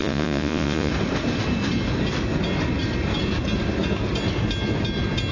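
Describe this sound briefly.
Freight cars rolling past on steel wheels: a steady, loud rumble of a long mixed freight train passing close by.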